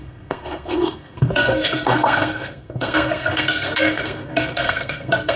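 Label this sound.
spoon stirring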